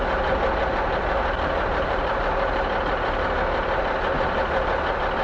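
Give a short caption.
Heavy diesel engine running steadily, a constant low rumble with a steady hum.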